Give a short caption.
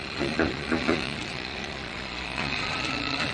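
Hook-lift truck's Detroit Series 60 diesel running and driving its hydraulic wet-kit pump as the hook arm raises.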